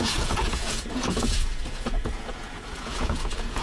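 Cardboard box being opened and handled by hand: faint, scattered scrapes, crinkles and light knocks of cardboard.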